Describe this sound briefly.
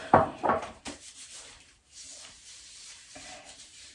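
Gloved hands and a comb rubbing and rustling through hair, faint and irregular.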